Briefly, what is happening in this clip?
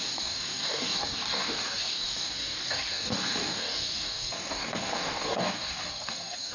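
Steady high-pitched insect buzzing, with the soft sloshing and trickling of a bamboo raft being poled through water and a few sharp wooden knocks.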